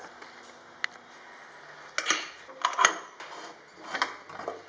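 A handful of light metal clinks and knocks on an aluminium pressure cooker lid as the whistle weight is worked with a metal utensil; no whistle or steam hiss.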